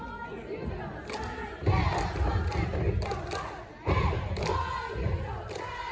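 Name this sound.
buzzer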